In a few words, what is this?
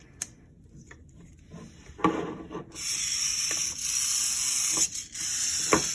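robot motor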